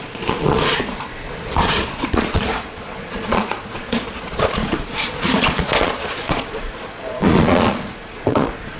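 Cardboard card boxes and their plastic wrapping being handled on a desk: an irregular run of rustles, scrapes and light knocks, with one sharp, louder knock about three-quarters of the way through.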